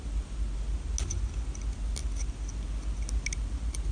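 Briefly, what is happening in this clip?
Craft knife blade cutting and scraping at a 3D-printed resin doll head, trimming a leftover support nub from the eye opening: faint, scattered sharp ticks.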